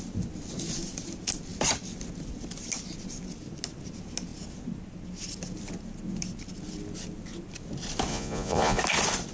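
Paper and cardboard packaging being handled: scattered small clicks and light rustles, then a louder paper rustle near the end as a printed leaflet is lifted out of the box.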